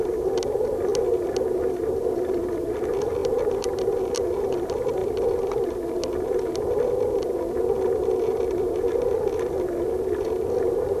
Aukštaitija National Park, Lithuania, old fishing net - old fishing net
recording from ongoing Debris Ecology project: contact microphones on found object - old fishing net in the wind
Ignalina district municipality, Lithuania, 29 April 2012